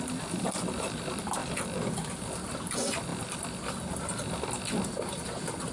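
People eating by hand: scattered small chewing and lip-smacking sounds and light clicks of food and plates, with one louder smack about two and a half seconds in.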